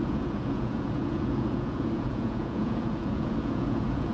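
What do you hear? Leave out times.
Steady low drone of a moving car, engine and tyre noise heard from inside the cabin.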